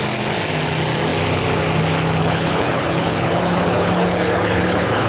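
Slingshot dragster's engine at full throttle on a drag run, a loud, steady drone as the car pulls away down the strip.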